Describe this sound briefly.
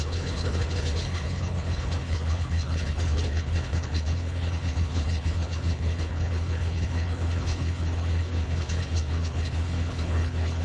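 Sea-Doo GTI jet ski's 717 cc two-stroke twin idling steadily on its first test run after the carburetor and fuel lines were refitted.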